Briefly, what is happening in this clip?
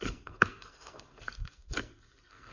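Glossy slime being squeezed, folded and stirred by hand with foam beads mixed through it: a steady run of irregular wet crackles, clicks and squelches.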